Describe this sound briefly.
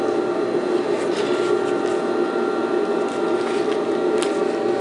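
Singer 241-12 industrial sewing machine running steadily, stitching through upholstery material with an even hum.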